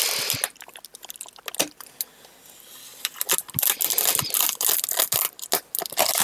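Plastic bubble wrap crinkling and tearing as a utility knife slices through it. It is nearly quiet for a couple of seconds after the start, then a dense run of sharp crackles and rustles begins about three seconds in.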